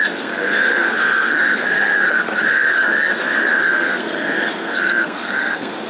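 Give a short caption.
Frogs calling.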